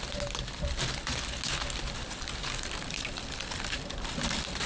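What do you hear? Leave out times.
Dry dead twigs and small branches being snapped off by hand, a run of sharp cracks with brittle crackling and rustling between them.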